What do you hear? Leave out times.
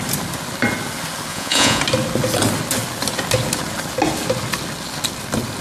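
Wooden spatula stirring grated gourd and sugar in a metal kadhai, with repeated scrapes and knocks against the pan.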